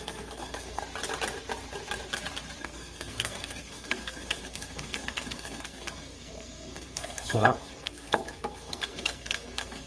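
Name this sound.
whisk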